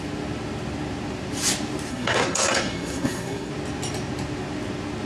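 Light metallic clinks and a short clatter of hand tools on a steel windshield mounting bracket as its bolt is tightened with a Phillips screwdriver and a 7/16-inch wrench. The loudest clatter comes about two seconds in, followed by a few faint ticks.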